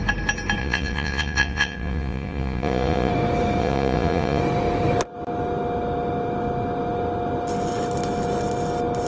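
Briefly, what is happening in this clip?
Stick (SMAW) welding arc running a 7018 electrode on a horizontal 2G joint.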